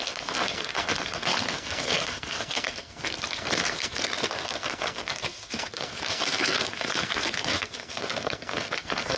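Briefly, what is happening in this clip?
Sheet of Isover Vario vapour-control membrane being handled, folded and creased by hands.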